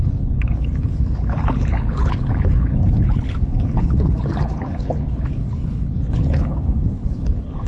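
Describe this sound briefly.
Water sloshing and splashing close by in irregular short strokes, over a steady low rumble.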